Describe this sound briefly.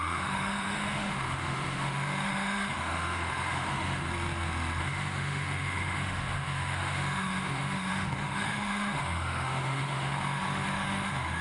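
Stock Car Brasil race car's V8 engine at racing speed, heard from inside the cockpit. The engine note climbs through the gears, breaks at each shift, and falls away under braking, over and over.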